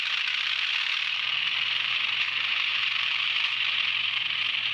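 Sound decoder in an N gauge Class 37 model locomotive playing its diesel engine sound through the model's tiny speaker as the loco pulls slowly away: a steady hiss with a low, even hum underneath.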